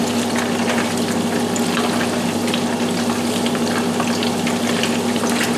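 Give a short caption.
Battered chicken wings deep-frying in a stainless steel stockpot of hot oil: a steady bubbling sizzle dotted with many small crackles, as wooden chopsticks stir the pieces.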